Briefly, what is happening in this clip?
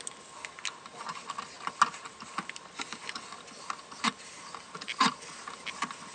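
Hands peeling the adhesive backing off a magnetic build-plate base sheet and smoothing it onto a 3D printer bed: quick scratchy rustles and taps, with a faint steady tone underneath.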